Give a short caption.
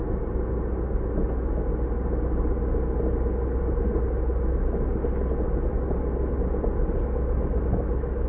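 Car driving at a steady pace: a continuous low engine and road rumble with a dull, muffled top. A few sharp clicks or knocks cut through it.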